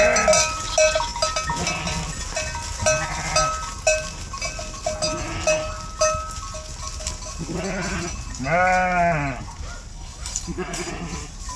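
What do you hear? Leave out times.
A flock of sheep walking past, bleating again and again, with one long quavering bleat late on, while the bells worn by some of the sheep clink and clank throughout.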